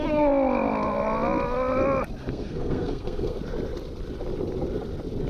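Mountain bike disc brake honking in one long moan, dipping slightly in pitch and cutting off suddenly a little over two seconds in. Then wind on the microphone and the low rumble of tyres rolling over the trail.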